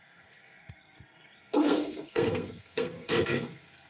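Sliced onions tipped into an empty nonstick pan: a quiet start, then a run of five quick clattering knocks on the pan in the second half.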